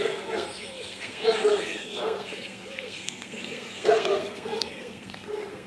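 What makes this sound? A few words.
animal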